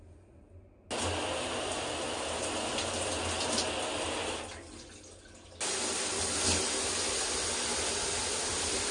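Shower running, water spraying hard. It comes on suddenly about half a second in, dies down briefly a little before the middle, comes back on through the overhead rain-shower head, and cuts off abruptly near the end.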